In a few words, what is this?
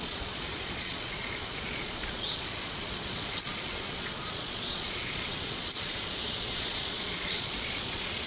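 bird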